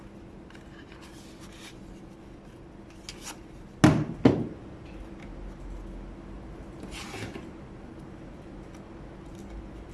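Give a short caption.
Black nylon holster being handled and worked with a pair of scissors: scattered sharp clicks and snips with soft fabric rustling between.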